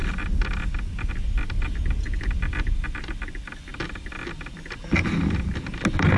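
Footsteps in grass coming up close to the microphone, with the rustle of grass and clothing as the person stops and kneels. Near the end comes a loud bump and rustle as a hand handles the camera's mount.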